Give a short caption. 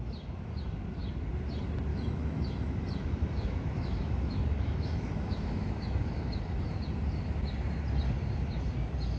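Outdoor city ambience: a steady low traffic rumble.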